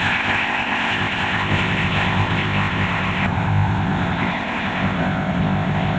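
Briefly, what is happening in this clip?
Kubota DC-70 Plus rice combine harvester at work: its diesel engine runs at a steady pitch under the dense mechanical noise of the cutter and threshing drum.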